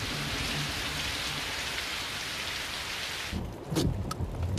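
Steady hiss of heavy rain, cut off suddenly about three and a half seconds in, followed by a single sharp knock.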